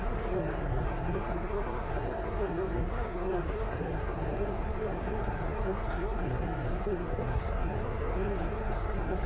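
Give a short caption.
Indesit washing machine drum spinning at a steady high speed, heard from a camera inside the drum: a loud, even mechanical hum and motor whine with several steady tones that hold the same pitch.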